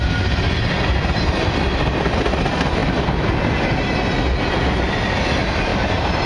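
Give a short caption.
Freight cars of a long mixed freight train rolling past close by: steel wheels on rail make a steady rumble and clatter, with a faint, thin, high wheel squeal at times.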